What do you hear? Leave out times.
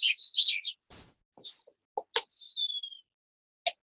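Wild songbirds chirping and singing: a quick run of high chirps.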